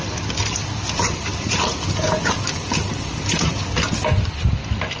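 Wooden spoon mashing soft-cooked tomatoes and mutton in a clay pot, with irregular knocks and scrapes of the spoon against the pot.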